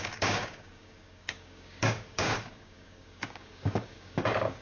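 Small white plastic housing of a carbon monoxide detector's transformer being knocked and cracked apart by hand, a run of sharp knocks, several in close pairs.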